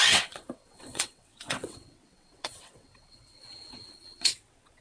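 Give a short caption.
Steady high-pitched hum, like a beeper going off, from a Power Jack 1200 W grid-tie inverter. Its cooling fans are being started on a low voltage and have not yet begun to spin.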